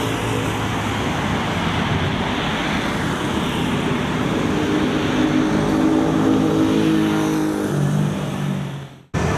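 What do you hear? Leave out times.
Dense city street traffic: car, van and bus engines running.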